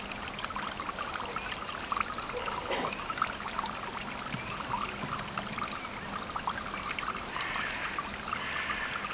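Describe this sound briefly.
Running water trickling and splashing steadily, with a faint low hum underneath.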